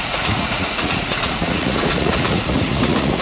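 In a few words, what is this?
train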